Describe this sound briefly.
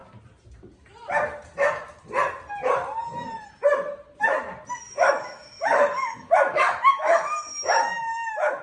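Siberian husky howling in long, wavering calls that slide up and down in pitch, mixed with short yips and barks.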